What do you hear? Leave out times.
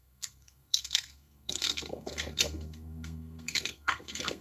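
Loose plastic Rubik's cube pieces clicking and clattering against each other and the mat as they are quickly picked up and fitted together, in rapid, irregular taps.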